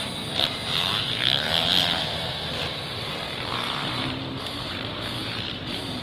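A field of off-road motocross bikes running together at the start line, their engines idling and revving up and down while they wait for the start. Brief high-pitched sounds stand out about a half and one and a half seconds in.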